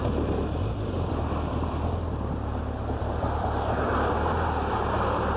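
Motorcycle engine running at low speed, a steady low drone, with wind noise on the microphone that grows louder about three and a half seconds in.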